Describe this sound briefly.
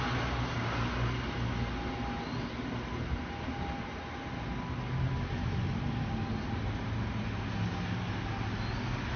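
Hitachi-built electric multiple-unit commuter train running along the tracks and pulling away toward the station.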